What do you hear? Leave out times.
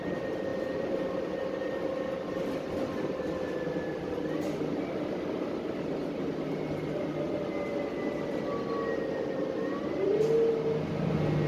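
Transit bus driving, heard from inside the passenger cabin: steady engine and drivetrain noise, with a whine that rises and falls as the bus speeds up and slows, and a few brief rattles.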